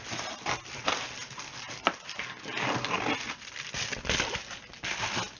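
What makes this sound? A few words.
bubble wrap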